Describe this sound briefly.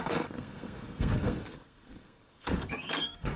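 A door being opened and closed in a small room: a run of knocks and thuds.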